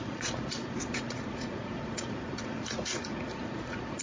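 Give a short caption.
Cooked crab shell being picked apart by hand and eaten: scattered small cracks, clicks and wet squishes.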